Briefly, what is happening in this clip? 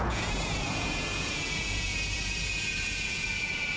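Weapon Savage six-pawl mountain-bike rear hub freewheeling, its pawls fitted with stiffer-than-stock springs.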